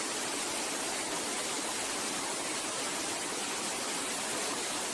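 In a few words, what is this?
waterfall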